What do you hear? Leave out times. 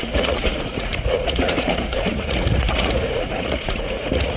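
KHS Lucky 7 downhill mountain bike rolling fast over a rocky dirt trail, recorded on a helmet-mounted GoPro: tyres crunching over dirt and stones, with frequent clicks and clatters from the bike.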